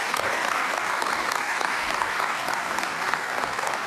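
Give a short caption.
Audience applauding.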